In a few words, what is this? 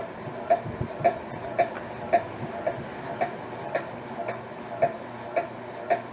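ticking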